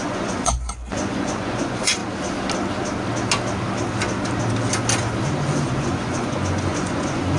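Thick 4-gauge copper grounding wire being bent and handled by hand, giving a handful of sharp clicks and taps over a steady background hum.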